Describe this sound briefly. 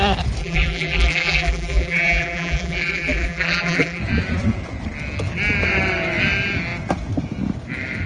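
Zwartbles lambs bleating over and over, many wavering calls overlapping at feeding time.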